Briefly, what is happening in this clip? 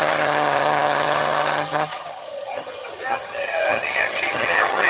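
Dodge Ram's diesel engine under full load pulling a sled.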